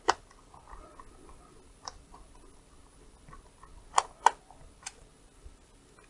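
Small screwdriver working the battery-cover screw on the back of a Kaiweets HT118A multimeter, then sharp plastic clicks and knocks as the meter's case is handled and turned over, the two loudest close together about four seconds in.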